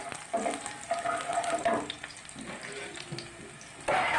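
Cashews, raisins and whole spices sizzling in hot ghee in a non-stick pan, with a wooden spatula stirring and scraping for about the first two seconds, then a quieter sizzle. A loud, brief rush of noise comes near the end.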